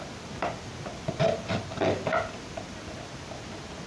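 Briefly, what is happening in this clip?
A blade sawing and scraping at the lid of a metal tin can to cut an opening, in short rasping strokes that come in three irregular runs.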